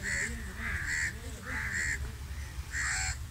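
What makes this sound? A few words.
animal call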